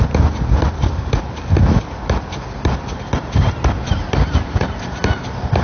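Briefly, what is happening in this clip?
A soccer ball being juggled.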